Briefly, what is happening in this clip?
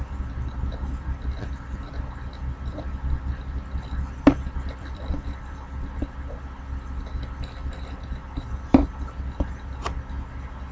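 A low steady hum with scattered sharp clicks and knocks.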